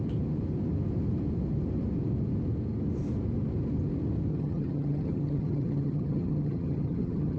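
Airliner cabin noise in flight: a steady, even low rumble heard from inside the cabin.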